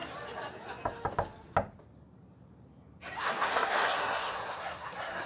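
People laughing and snickering. About a second in come four quick, sharp knocks, then a short muffled lull before louder laughter starts again.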